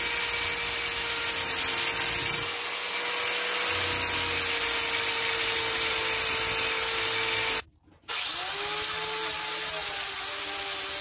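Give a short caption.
Angle grinder running with its disc grinding the steel blade of a dagger made from an old file: a steady motor whine over the hiss of grinding, its pitch wavering slightly as the disc is worked along the metal.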